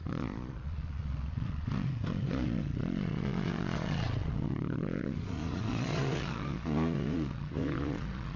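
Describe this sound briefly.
Off-road dirt bike engines revving hard as several bikes ride past one after another on a dirt trail, the engine note rising and falling with throttle and gear changes.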